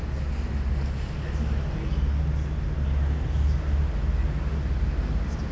head of an island, arcades, Mitte, Berlin, Germany - standing still
rivers Spree ships and S-bahn trains
Sonopoetic paths Berlin